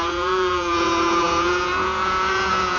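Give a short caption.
Small electric winch motor and gearing of a toy tower crane whining as it winds the clamshell bucket's hoist line.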